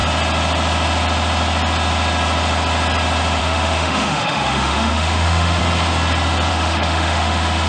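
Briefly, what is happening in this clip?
Cummins ISM 10.8-litre inline-six turbo diesel running at a steady idle, a deep even hum.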